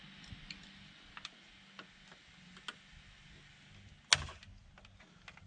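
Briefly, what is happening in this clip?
Hand-work on a bare car door.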